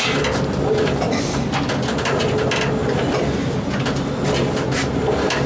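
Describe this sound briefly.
Home gym lat pulldown machine in use: the cable running over its pulleys with a squeaky whir, and the weight stack clicking and knocking through repeated reps.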